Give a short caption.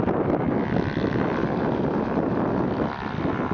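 Gusty wind rumbling on the microphone, with the drone of a Socata TB10's single propeller engine faintly audible as the light aircraft approaches to land.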